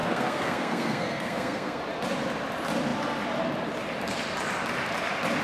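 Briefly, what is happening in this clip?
Echoing gymnastics-arena ambience: indistinct chatter and voices in a large hall, broken by repeated thuds and knocks from gymnasts on the apparatus and landing on the mats and sprung floor.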